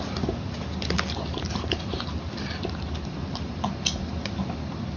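Pomeranian licking and chewing the last of its chicken breast off a ceramic plate: faint, irregular small clicks and smacks of tongue and teeth.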